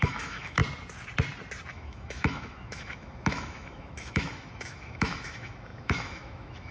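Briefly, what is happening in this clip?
Basketball dribbled slowly on an asphalt court.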